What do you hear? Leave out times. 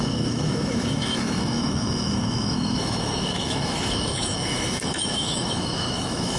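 Night insects such as crickets chirring steadily in several high tones.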